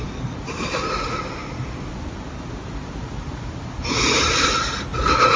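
A man breathing audibly through his nose: a faint breath about half a second in, then two louder breaths near the end, the shaky breathing of someone close to tears.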